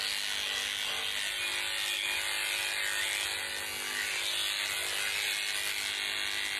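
Electric pet hair clippers running steadily as they shave a Persian cat's matted coat down close to the skin.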